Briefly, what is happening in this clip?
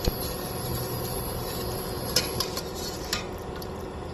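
A spoon stirring in a glass French press with faint light ticks.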